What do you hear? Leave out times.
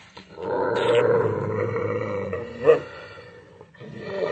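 Dog growling in two long, low stretches.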